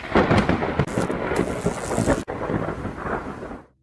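Thunderstorm: loud cracks and rumbling over rain, broken off abruptly about halfway through, then a further rumble that fades away near the end.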